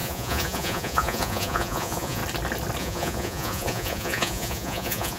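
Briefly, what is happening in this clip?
Brown flour-roux gravy simmering in a skillet with smothered steak and green peppers, a steady bubbling with many small irregular pops as the added hot water comes to a boil and the gravy starts to thicken.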